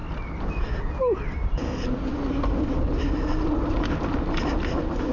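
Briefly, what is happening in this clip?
Fat-tyre e-bike riding over a dirt trail.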